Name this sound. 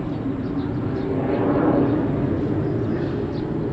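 motor noise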